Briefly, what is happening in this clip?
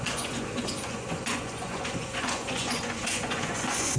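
Scattered light clicks and taps at irregular intervals, typical of draughts pieces being set down and game clocks pressed during rapid play, over a low room hum.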